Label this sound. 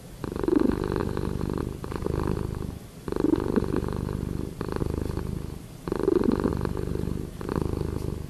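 cat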